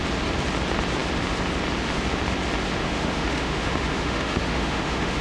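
Low, steady hiss of an old 16mm film soundtrack, with no distinct machine sound or other event.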